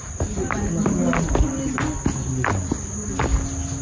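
A steady, high-pitched drone of insects, with a string of short footstep clicks as someone walks; the sharpest click comes about halfway through.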